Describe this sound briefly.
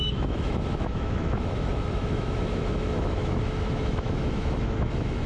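Motorcycle running at riding speed, with steady engine and road noise throughout.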